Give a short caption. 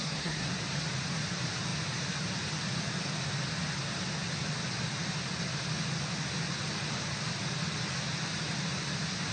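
Brooks Falls, a low river waterfall, rushing steadily: an even, unbroken noise of falling water.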